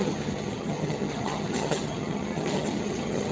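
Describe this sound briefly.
Passenger train running along the track, heard from on board: a steady rumble and clatter of the wheels on the rails, with many small clicks throughout.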